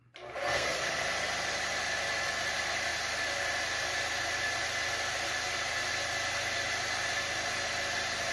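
Homemade air compressor, an electric motor belt-driving a refrigerator compressor head, starts up about half a second in and runs steadily with a high whine, pumping air into a balloon.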